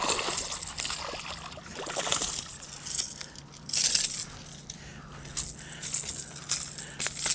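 A small hooked largemouth bass splashing at the surface in short bursts as it is reeled in to the bank, followed by a string of light clicks and rattles near the end as it is landed.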